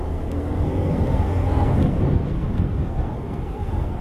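Small Honda scooter engine pulling away and picking up speed, its note rising over the first couple of seconds and then holding steady, with wind and road rumble on the handlebar-mounted camera's microphone.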